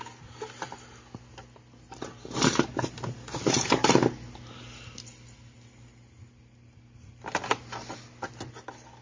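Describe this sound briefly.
Clicks, rattles and knocks of hands working wires and spade connectors on a circuit board inside an electric fence charger's plastic case, coming in a handful of short clusters over a steady low hum.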